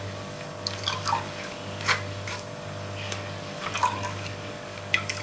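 Juice dripping and trickling from a mesh strainer into a glass measuring jug that already holds juice: small irregular drips and splashes every second or so, over a steady low hum.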